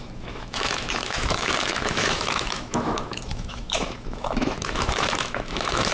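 Close-up crunching of a mouthful of Ruffles ridged potato chips being chewed. The crunching gets loud about a second in and goes on in quick crisp bursts.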